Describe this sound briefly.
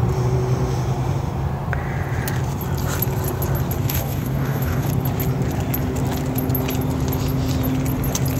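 Light metallic jingling and clicking from a dog's leash clip and harness hardware as she sniffs and walks, over a steady low background rumble.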